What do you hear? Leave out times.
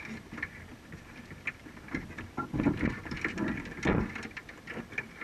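Underwater crackling and irregular clicking heard through a GoPro's waterproof housing on a submerged crab trap, with a few louder knocks.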